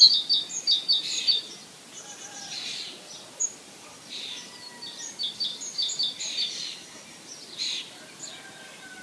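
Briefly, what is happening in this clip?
Garden songbirds singing.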